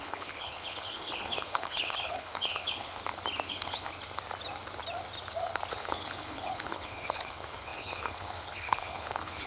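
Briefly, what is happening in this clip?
Small birds chirping.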